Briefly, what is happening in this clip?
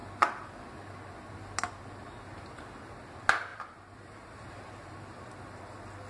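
Flour being sifted through a metal mesh sieve over a bowl.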